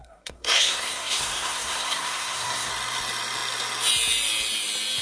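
Angle grinder with a cutoff wheel starting under a second in with a rising whine as it spins up, then cutting into rusty steel bed-mount nuts with a steady harsh hiss. The cut gets louder and brighter about four seconds in.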